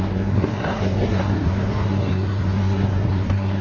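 Passenger ship's engine running with a steady low hum under an even rushing noise of wind and water, with faint voices over it.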